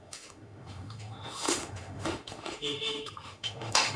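Close-up hand-eating sounds: fingers squishing rice mixed with egg curry, with wet chewing and lip smacks. The loudest wet smack comes near the end, as a handful goes into the mouth.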